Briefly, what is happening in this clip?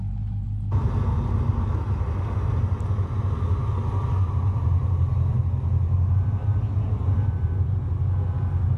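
Car engine idling with a steady low hum from a white Chevrolet Monte Carlo.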